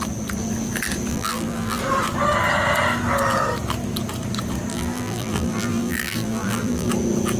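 A rooster crows once, about two seconds in, lasting roughly a second and a half. A few sharp clicks and a steady low hum run underneath.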